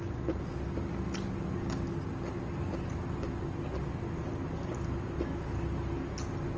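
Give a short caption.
Soft chewing and small wet mouth and finger sounds of a person eating rice and fish by hand.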